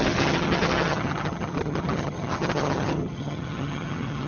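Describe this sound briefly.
Hazara Express passenger train running, a steady rumble and rattle of the moving train with wind on the microphone.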